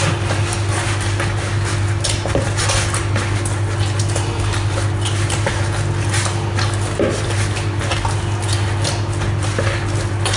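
Hands kneading pizza dough in a large bowl: irregular squelching and rubbing of the dough, with a few knocks against the bowl, the sharpest about two-thirds of the way through.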